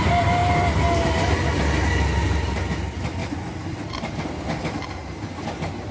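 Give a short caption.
A diesel-hauled passenger train passing close by on the main line.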